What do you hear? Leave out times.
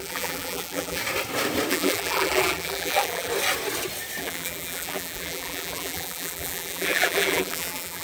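Garden hose spray nozzle spraying water onto a zero-turn mower and the concrete under it: a steady hiss and patter of spray, with the water hitting harder in a few stretches.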